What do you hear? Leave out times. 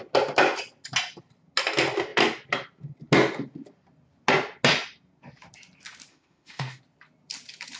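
Plastic shrink-wrap and cardboard packaging of a sealed hockey card box being torn open and crinkled, in short irregular spells of rustling with a couple of sharp knocks.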